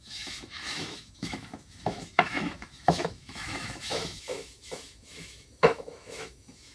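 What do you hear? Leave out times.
Dough being worked on a wooden board: a thin wooden rolling pin knocking, tapping and rolling, with rubbing in between.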